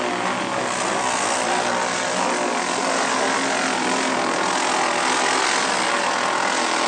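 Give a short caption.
Several ATV engines running at high revs, their pitch wavering up and down as the quads churn through deep mud.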